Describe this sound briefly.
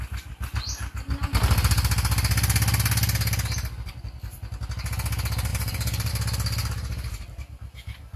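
Small motorbike engine idling with an even putter.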